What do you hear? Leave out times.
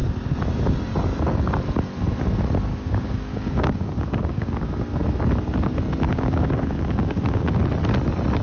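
Motorcycle engine running steadily while riding, under heavy wind buffeting on the microphone. The engine note rises slowly in a couple of places as it speeds up.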